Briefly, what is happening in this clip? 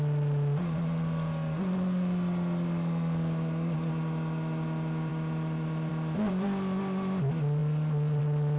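Onboard sound of a Formula Two single-seater's engine under way.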